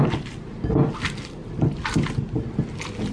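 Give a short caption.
A kitchen knife chops chives on a wooden cutting board in fast, even strokes, and the chopped chives are scraped off with one brief scrape. Fine, quick ticking follows as salt and pepper go in. Irregular thumps and squelches come last as the minced beef is mixed in a glass bowl.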